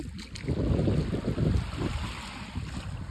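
Wind buffeting the phone microphone in low rumbling gusts, strongest for about a second and a half starting half a second in, over small waves lapping on the sand.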